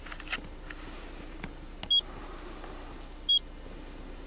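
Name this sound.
avalanche beacon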